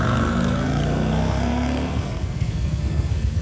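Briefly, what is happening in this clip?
Motorcycle engines rumbling.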